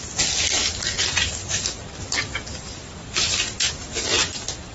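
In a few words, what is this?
plastic bag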